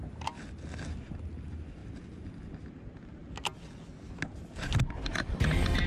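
A bass being reeled in on a baitcasting reel: a few sharp clicks over a low hum, then from about five seconds in a louder, dense splashing and thrashing as the hooked fish comes up near the boat.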